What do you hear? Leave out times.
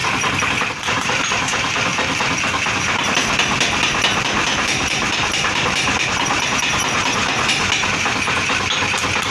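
Mechanical forging power hammer running, its ram striking red-hot steel being drawn out into a sickle blade.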